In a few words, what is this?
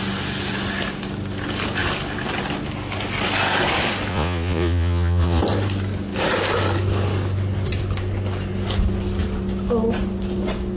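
cereal pouring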